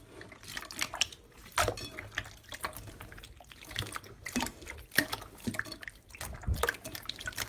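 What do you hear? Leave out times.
Hands squishing and swishing clear 'fake water' slime in a glass bowl: a steady stream of irregular wet clicks, pops and squelches.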